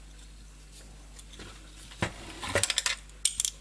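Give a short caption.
A small aluminium plate and tools handled on a workbench.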